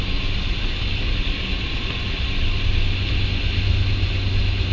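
Steady indoor background noise: a low hum with an even hiss over it, and a few faint ticks near the start and again near the end.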